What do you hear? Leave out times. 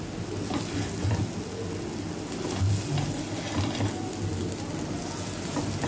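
Oil sizzling steadily around a rolled vegetable omelet on a hot iron tawa with the burner switched off, while a serrated knife cuts through the omelet and now and then ticks against the griddle.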